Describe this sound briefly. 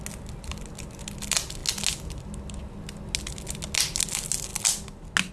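A thin, crisp pressed-octopus cracker (tako senbei) crackling and snapping as it is broken apart by hand.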